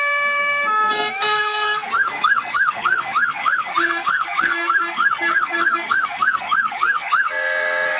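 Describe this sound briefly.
Siren of a Scania P360 fire engine cycling through its tones.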